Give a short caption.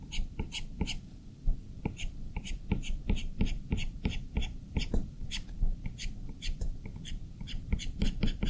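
Stylus tip tapping and scratching on the glass screen of a 12.9-inch iPad Pro while drawing, in many quick, irregular short strokes.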